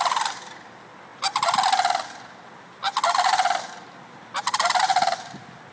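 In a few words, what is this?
sandhill crane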